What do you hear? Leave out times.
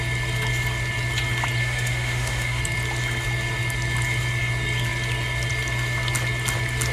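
Small electric motor driving a miniature sugarcane juice press, running with a steady hum and a thin steady whine, with juice trickling.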